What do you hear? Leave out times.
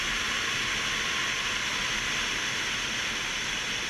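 Rush of air past a camera mounted on a sailplane's wing in flight.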